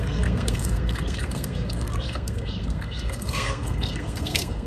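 Small birds chirping repeatedly, with faint dripping and splashing of water as a hand scoops bathwater from a plastic basin.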